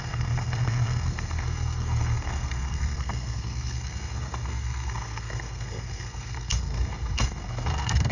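Two Beyblade Burst spinning tops whirring in a plastic stadium, a steady low hum, with a few sharp clacks as they strike each other from about six and a half seconds in.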